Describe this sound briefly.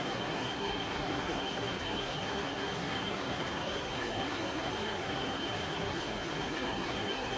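Large multi-cylinder stationary diesel engine running steadily at speed, a dense rapid firing with a steady high whine over it.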